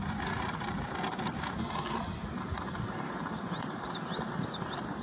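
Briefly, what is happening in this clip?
Steady outdoor background noise with a low rumble, broken by a few sharp clicks.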